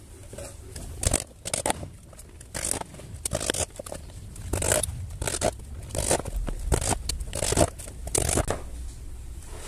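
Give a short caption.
Hammer knocking small nails into a plywood speaker box.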